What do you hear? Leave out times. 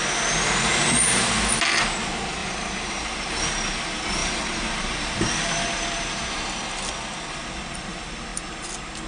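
Double-sided adhesive tape being peeled and pressed onto a smartphone battery with tweezers.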